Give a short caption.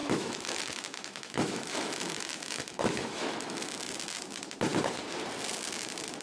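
Consumer aerial fireworks going off one after another: many sharp bangs of bursting shells spread through the whole stretch, with a hissing, crackling rush between them as the rising trails and sparks burn.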